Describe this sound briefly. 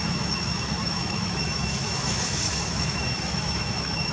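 Steady background ambience: a constant low rumble with a thin, unchanging high-pitched whine on top and no animal calls.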